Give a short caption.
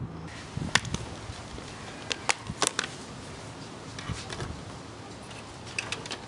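Scattered sharp plastic clicks and taps from a Sony portable CD boombox as a disc is set on the spindle, the CD lid is shut and its buttons are pressed, over a faint steady hiss.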